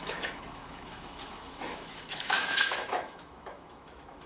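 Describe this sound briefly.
Venetian blind slats clicking and rattling as a cat pushes through them onto the windowsill.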